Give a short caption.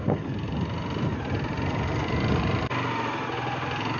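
Motorcycle engine running on the move, with wind rushing over the microphone.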